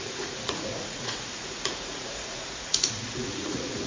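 A few faint, sharp clicks at uneven intervals, including a quick double click about three seconds in, in a quiet room: a computer mouse being clicked.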